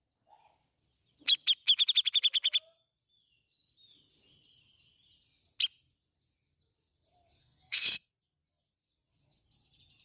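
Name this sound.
bulbul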